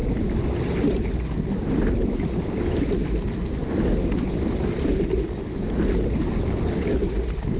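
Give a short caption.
Wind buffeting a microphone on the deck of a rowing shell, mixed with water rushing along the hull, swelling and easing in a regular rhythm with the sculler's strokes.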